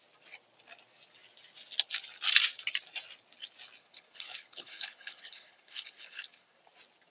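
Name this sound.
raccoon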